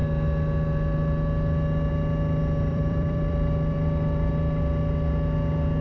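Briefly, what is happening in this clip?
Helicopter in cruising flight heard from inside the cabin.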